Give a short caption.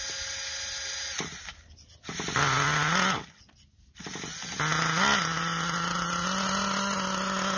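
Losi 8 truggy's small nitro engine being started: a buzzing whir in several short bursts.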